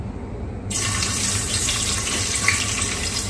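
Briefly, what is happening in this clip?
Chicken sausage slices sizzling as they fry in hot oil in a nonstick frying pan.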